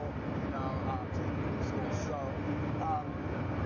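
A person talking over a loud, steady low rumble of background noise.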